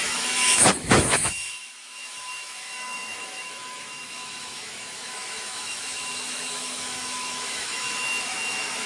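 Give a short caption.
DeWalt 20V brushless cordless leaf blower running, a steady rush of air with a motor whine, blowing sawdust off a sawmill's rails and bed.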